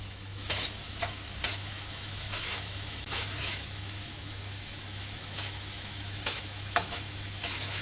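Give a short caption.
Diced carrots and capsicum frying in butter in a karahi.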